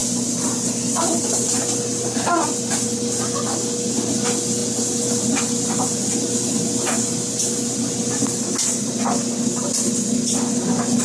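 A steady low hum with scattered small clicks and knocks, and a couple of faint, brief voice-like sounds in the first few seconds.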